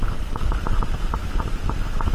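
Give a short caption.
Camera handling noise as the camera is turned and tilted.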